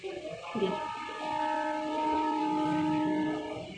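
A horn sounds one long steady blast, several pitches together, starting about a second in and lasting nearly three seconds.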